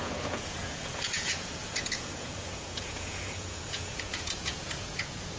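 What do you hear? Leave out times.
Metal hand tools, a wrench and screwdriver, clicking against the rocker-arm valve adjusters of a 1996 Honda Civic engine during a valve adjustment.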